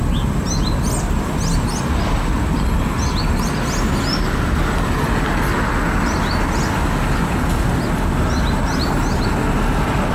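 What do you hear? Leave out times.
Outdoor ambience.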